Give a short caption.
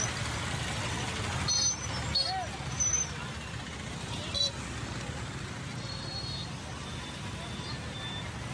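Busy street ambience: a steady rumble of motor traffic, auto-rickshaws and motorbikes, with scattered voices of a crowd and short horn toots now and then.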